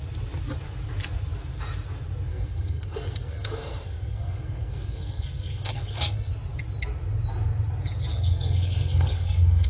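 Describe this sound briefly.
Small plastic juicer parts handled and prised with a screwdriver, giving scattered light clicks and taps over a steady low rumble.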